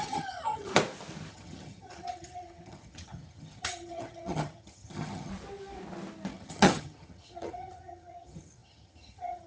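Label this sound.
child voice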